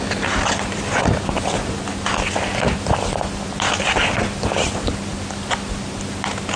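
A softcover children's picture book being opened and its pages turned by hand: scattered short paper clicks and rustles.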